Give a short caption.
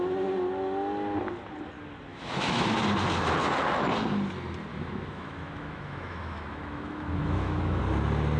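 Several tuned BMW performance cars, one after another: engines accelerating hard, the pitch climbing and dropping back at each gear change.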